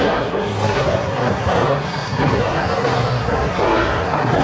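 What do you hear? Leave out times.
Several 1/10-scale electric stadium trucks racing on an indoor dirt track: brushless motors whirring and tyres running on the clay, with a steady stream of short knocks from the trucks and a murmur of voices behind.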